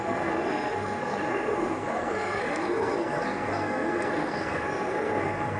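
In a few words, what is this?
pigeon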